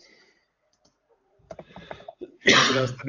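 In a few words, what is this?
voice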